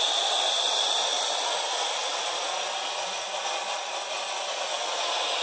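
Steady hiss of steam escaping from a fire-tube boiler that is up to about 75 psi, the pressure its pop-off valve is set to lift at.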